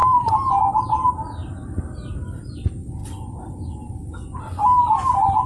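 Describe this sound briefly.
Caged zebra doves (perkutut) cooing in short, rippling, repeated phrases, five loud bouts with quieter cooing between.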